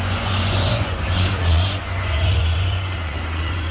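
Heavy dump truck's diesel engine pulling under load as it passes close by, a loud low drone that is loudest about two seconds in.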